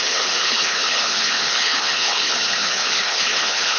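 Homemade bandsaw sawmill running on its small gasoline engine, with the band blade sawing through a red oak cant. The engine holds a steady high speed, its pitch sagging slightly a little past halfway and then recovering.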